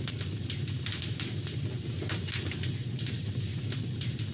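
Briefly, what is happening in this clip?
Wood fire crackling, with frequent irregular sharp pops over a steady low rumble.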